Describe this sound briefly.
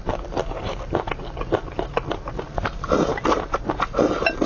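A person eating close to the microphone, chewing with a steady run of wet smacks and mouth clicks.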